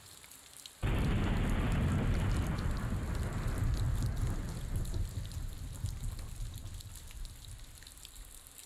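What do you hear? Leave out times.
Heavy rain falling steadily.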